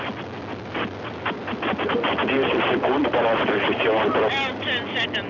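Soyuz rocket engines just after liftoff, a dense crackling roar heard through a radio-bandwidth broadcast feed. Radio voice calls are mixed in, and a voice comes through clearly near the end.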